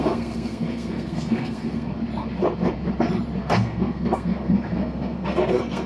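Narrow-gauge park railway train, hauled by a Borsig steam locomotive, running along the track: a steady rumble from the moving carriage with irregular clacks of the wheels on the rails.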